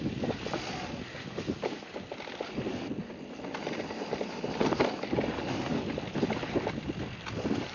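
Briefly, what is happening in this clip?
Nukeproof MegaWatt electric mountain bike riding down a dirt forest trail: tyre noise with frequent clicks and knocks from the bike going over roots and bumps.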